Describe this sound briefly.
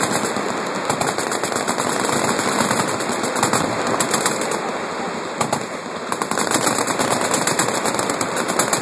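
Many machine guns firing together on a firing line: a continuous, dense rattle of automatic fire, easing slightly a couple of times.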